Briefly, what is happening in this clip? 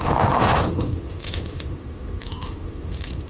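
Costume jewelry being handled over a heap of pieces.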